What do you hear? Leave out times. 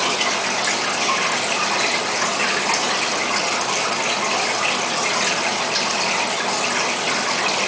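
Steady rush of water from a large aquarium's filtration, an even noise with no break or change.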